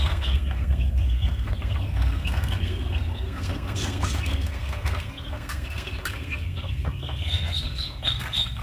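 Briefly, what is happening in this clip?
A flock of two-week-old chicks peeping continuously while they feed, many short high cheeps overlapping.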